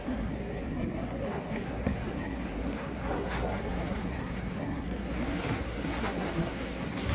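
Wind rumbling on the microphone over choppy sea water, with waves lapping and splashing and a low, steady motor hum that fades about halfway through.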